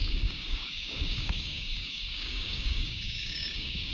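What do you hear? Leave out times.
A chorus of cicadas making a steady, shrill, unbroken drone.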